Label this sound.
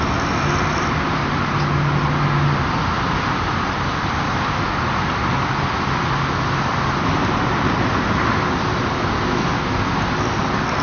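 traffic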